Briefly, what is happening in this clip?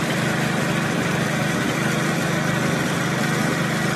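A pump's motor running steadily while it fills the pond, a constant low drone with no change in speed.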